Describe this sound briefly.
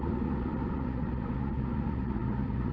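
Motorcycle engine running steadily at cruising speed, heard from the moving bike, its pitch holding nearly level with small shifts, over a low rumble of wind and road noise.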